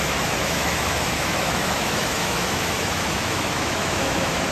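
Steady rushing of running water, an even, unbroken hiss with nothing standing out above it.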